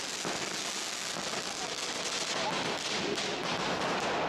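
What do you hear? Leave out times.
Street fireworks: a continuous crackling hiss of burning fountains and rockets.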